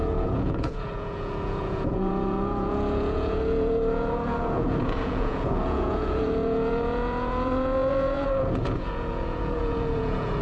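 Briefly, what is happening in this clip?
Ferrari 812 GTS's naturally aspirated V12 through a Novitec aftermarket exhaust, heard from the driver's seat while driving: the engine note climbs under acceleration and falls off when lifting.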